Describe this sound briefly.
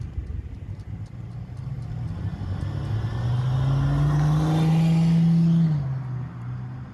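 A line of supercars, mostly Ferraris, driving past one after another, their engines revving and accelerating as each goes by. The engine note rises and falls with every car, with several distinct pass-bys where the pitch drops as a car goes past.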